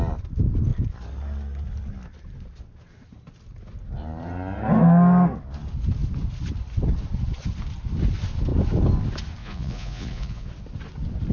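Cattle bawling at weaning, as calves are separated from their mothers: a long moo trails off at the very start and a second, loudest moo comes about four seconds in. After it comes a steady run of scuffing hoofsteps from the calves walking over dirt and hay.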